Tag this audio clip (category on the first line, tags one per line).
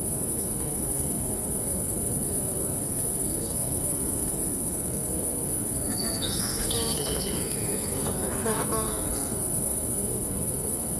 Soundscapes > Nature
wind
field-recording
birds
cicadas